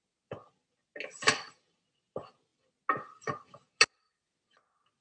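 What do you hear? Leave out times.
A spoon stirring and scraping stiff choux dough in a stainless steel saucepan: irregular knocks and scrapes against the pan.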